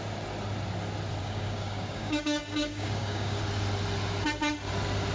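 Nissan Diesel CWA 260 tanker truck's diesel engine running steadily, heard from inside the cab. A vehicle horn toots twice in quick succession about two seconds in, and once more near the end.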